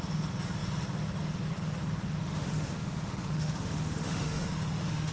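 An engine running at a steady speed: a constant low drone that holds one pitch throughout.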